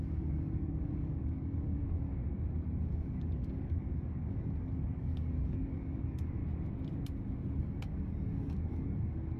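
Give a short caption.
Highway bus cruising at speed, heard inside the cabin: a steady low drone of engine and road noise with a humming tone that wavers slightly in pitch.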